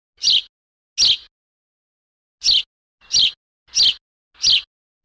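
Eurasian tree sparrow fledgling calling for its parent: short, high begging chirps repeated at an even pace, about three every two seconds, eight in all, with a pause of about a second after the third.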